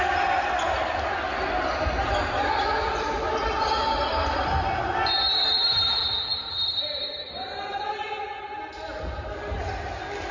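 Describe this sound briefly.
Basketball dribbling on a hardwood gym floor during live play, with players' sneakers and indistinct shouting voices, all echoing in a large gymnasium.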